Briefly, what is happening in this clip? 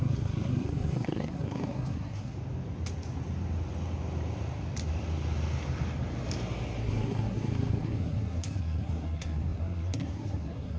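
Street traffic: cars and motorcycles passing with a steady engine rumble.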